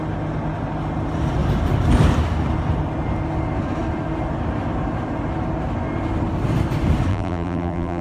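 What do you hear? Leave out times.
Inside a moving city transit bus: a steady engine and drivetrain hum under constant road noise.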